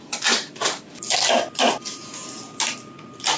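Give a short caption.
Plastic packing tape being peeled off and plastic wrapping crinkling as packing material is stripped from a printer finisher: an irregular run of sharp clicks and crackles with a few longer rustles.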